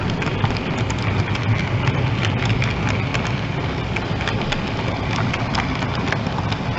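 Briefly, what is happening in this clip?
Model train with a Conrail GP15 locomotive running past: a steady low hum under rapid, irregular clicking and rattling of the wheels on the track.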